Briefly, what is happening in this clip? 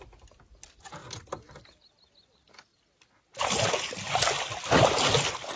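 Scattered light knocks and taps.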